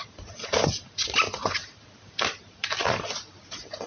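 A hardback picture book being handled and its page turned: several short paper rustles and light knocks and clicks.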